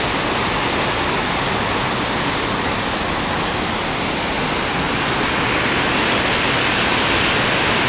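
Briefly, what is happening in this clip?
A mountain river in flood, its fast, muddy water rushing over its bed in a loud, steady noise.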